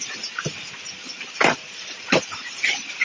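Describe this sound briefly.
A hand blade chopping firewood, splitting pieces into kindling.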